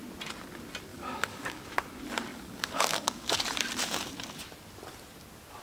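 Footsteps crunching through dry leaves and twigs on a forest floor, a run of crisp crackles that is loudest from about two and a half to four seconds in.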